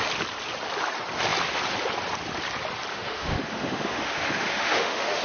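Small sea waves washing and splashing over shoreline rocks, swelling a few times as each wave breaks in, with wind on the microphone.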